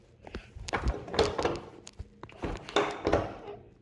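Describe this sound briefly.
Dinosaur hand puppet handled against a bathtub: a few light knocks.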